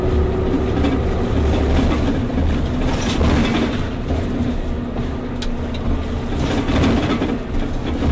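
Daimler Orion VII CNG transit bus with a Cummins Westport ISL G natural-gas engine and Allison automatic transmission, running steadily with a loud, low rumble and a steady engine hum.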